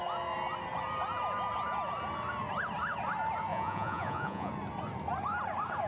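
Several police escort sirens sounding at once from passing police motorcycles: fast rising-and-falling yelps over steadier wails. The yelps thicken about one and a half seconds in and again near the end.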